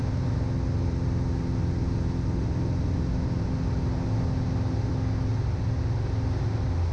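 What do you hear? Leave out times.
Steady drone of a Piper PA-28-161 Warrior II's four-cylinder Lycoming O-320 engine and propeller in cruise, heard from inside the cabin.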